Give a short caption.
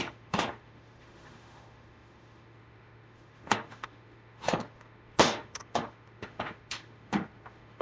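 Roller skates knocking and clattering on a hard floor.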